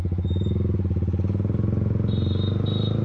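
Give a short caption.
Yamaha MT-15's single-cylinder engine running through an Akrapovic exhaust with its dB killer removed, ridden at low, steady speed with an even exhaust pulse.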